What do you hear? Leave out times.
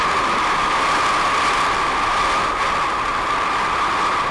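Heavy cloudburst rain hitting a moving car's roof and windshield, heard from inside the cabin as a loud, steady hiss mixed with the car's road and engine noise.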